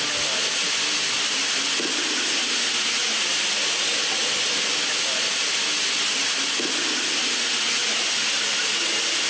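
Ride-on floor scrubber running over a wet floor, with a steady hiss from its scrubbing brush and vacuum squeegee.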